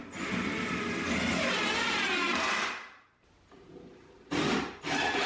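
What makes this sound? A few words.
cordless drill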